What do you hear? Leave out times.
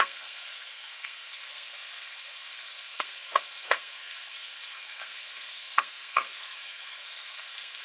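Wooden mallet striking a chisel to cut a mortise into a log: sharp knocks in runs of three or four.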